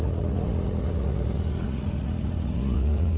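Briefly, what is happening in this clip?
Motorcycle engine idling close by, with two short throttle blips.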